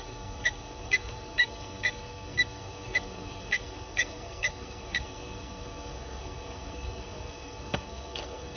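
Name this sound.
lapwing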